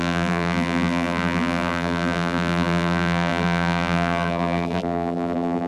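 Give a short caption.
Gas-engined Harbor Freight chipper shredder running at full speed, grinding split 2x12 lumber into chips.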